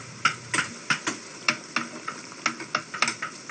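Wooden mallet striking a wood-carving chisel, cutting into a wooden sculpture: a run of sharp knocks, roughly three a second and unevenly spaced.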